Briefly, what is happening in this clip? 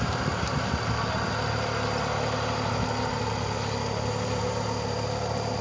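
Small cage-wheeled paddy tractor running steadily while it works a flooded rice field.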